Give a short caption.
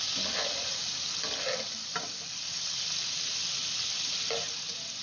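Chicken strips sizzling in hot oil and butter in a frying pan over high heat, with a spatula and slotted spoon clattering and scraping against the pan now and then as the pieces are lifted out.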